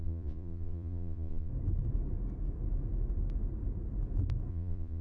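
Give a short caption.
Steady low road and engine rumble of a moving car, heard from inside the cabin through the dashcam, with a few faint clicks.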